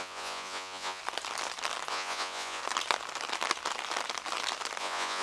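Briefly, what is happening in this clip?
Steady rain falling, a dense, even patter of drops on hard surfaces.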